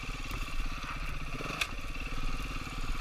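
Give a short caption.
Dirt bike engine revving up and easing off repeatedly while riding single-track trail, with occasional sharp knocks.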